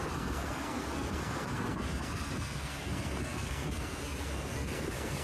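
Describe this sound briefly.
Boat motor running as the boat cruises, its low hum swelling and fading, with wind on the microphone and water rushing past the hull.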